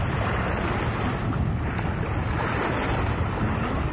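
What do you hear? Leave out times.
Small waves washing and splashing against a rocky shore, swelling a few times, with wind buffeting the microphone as a steady low rumble.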